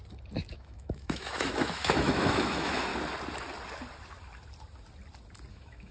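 A dog splashing into a swimming pool and paddling: a few short clicks, then a big splash of water about one and a half seconds in that slowly dies away into the slosh and lapping of the pool.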